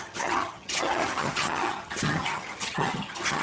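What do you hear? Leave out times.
Water poured from a bucket onto dry sand-and-cement deck mud in a plastic mortar tub, splashing unevenly as it lands.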